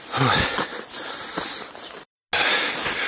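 A hiker breathing hard after a steep, slippery uphill climb, with a short voiced exhale about half a second in. The sound cuts out completely for a moment near the end, then comes back.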